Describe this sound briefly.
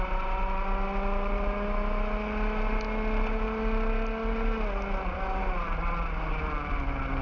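Onboard sound of a 125cc two-stroke racing kart engine at full throttle in a pack of karts.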